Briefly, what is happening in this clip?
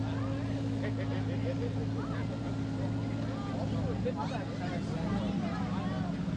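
Mud-bog truck engine running at a steady speed under crowd chatter.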